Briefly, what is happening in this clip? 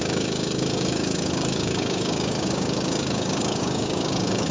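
Small fishing boat's engine running steadily at an even speed.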